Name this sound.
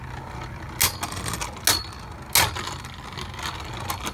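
spinning top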